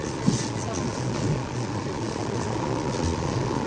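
Steady background din of a busy shop, with faint voices and a brief knock about half a second in.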